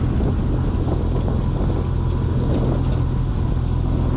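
Boat engine running steadily: an even, unbroken low rumble.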